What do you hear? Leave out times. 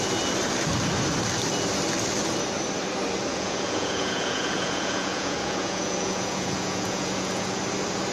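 Veneer peeling lathe and other plywood-mill machinery running: a steady, noisy din with a constant low motor hum.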